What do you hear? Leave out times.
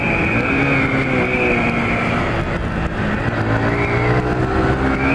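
Honda CG 150 Fan motorcycle's single-cylinder four-stroke engine running under way, its pitch rising and falling several times as the bike accelerates and eases off.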